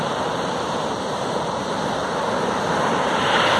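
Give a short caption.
Ocean surf breaking on a sandy beach.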